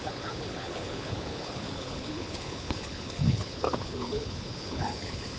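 Steady high insect chirring over quiet outdoor background, with faint distant voices briefly about halfway through.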